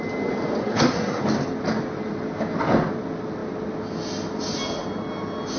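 Oslo metro MX3000 train standing at the platform with its equipment humming steadily. A few knocks come about a second in and again near three seconds, and short hisses follow near the end as it readies to depart.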